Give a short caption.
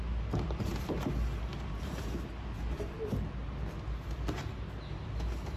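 A few soft clicks and taps of a wooden calendar frame and its clear panel being handled as a calendar card is fitted in, over a steady low hum.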